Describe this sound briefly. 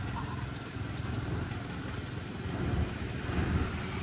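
Road traffic heard while riding along a city street.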